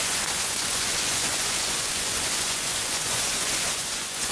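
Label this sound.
noise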